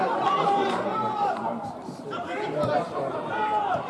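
Several voices talking and calling out at once, the overlapping chatter of players and spectators around a football pitch.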